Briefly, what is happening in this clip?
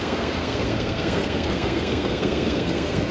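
Steady dense din of a busy model-show hall.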